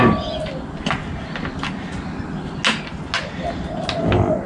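Sharp clicks and taps of a screwdriver and hands working on a removed plastic headlight housing, a handful of separate clicks with the loudest right at the start.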